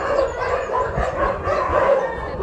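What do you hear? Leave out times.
Many dogs barking and yipping at once in a dense, continuous chorus.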